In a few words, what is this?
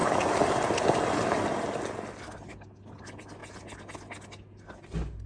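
caramel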